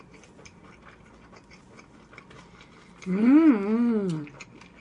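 Closed-mouth chewing of a full mouthful of food, with small wet clicks throughout. A bit past halfway comes a loud hummed "mm-mmm" in two rising-and-falling swells, a sound of enjoyment made through closed lips.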